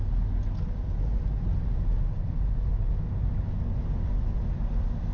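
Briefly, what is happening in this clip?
Semi truck's diesel engine running steadily under way, with road and tyre noise.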